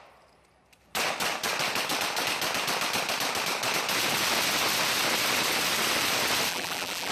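Guns fired into the air in a rapid string of shots, about ten a second, starting about a second in after a brief lull. The shots then merge into a continuous loud clatter.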